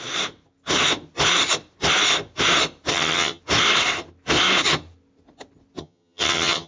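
Personal bullet-style blender pulsed in about nine short bursts, its blades chopping chunks of mango, habanero, onion and garlic into a purée. There is a pause of about a second and a half before the last two bursts.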